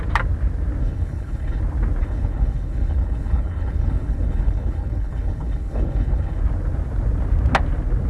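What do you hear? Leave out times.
Quest velomobile rolling over a rough gravel road: a steady low rumble from the tyres and the enclosed shell.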